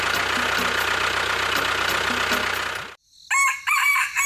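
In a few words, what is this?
rooster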